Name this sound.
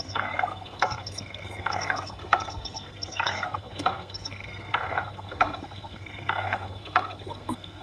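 frog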